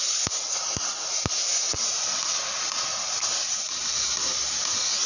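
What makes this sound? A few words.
cutting torch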